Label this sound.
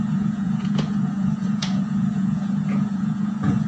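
hum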